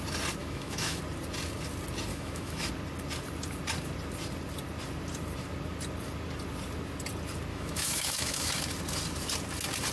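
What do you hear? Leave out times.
Steady low hum inside a car, with scattered brief crinkling and scraping sounds from food and its wrapping being handled while eating.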